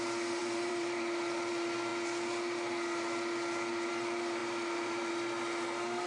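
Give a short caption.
Vacuum cleaner running steadily with a constant motor whine, its hose sucking dirt out of the inside of an HVAC evaporator coil box.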